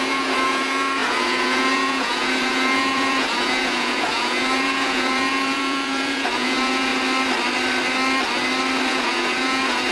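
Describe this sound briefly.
Electric mixer grinder motor running at full speed, grinding dried red chillies with a little water into a paste in its small steel jar.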